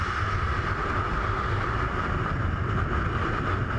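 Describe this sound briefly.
Freefall wind rushing over a skydiver's camera microphone: a loud, steady roar of air with a constant whistling tone through it.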